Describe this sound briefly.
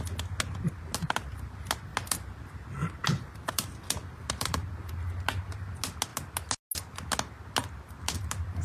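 Wood fire in a havan fire pit crackling.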